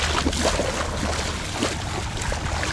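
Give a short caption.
Shallow seawater sloshing and splashing in many small, irregular bursts, as of someone wading through it, over a steady low rumble.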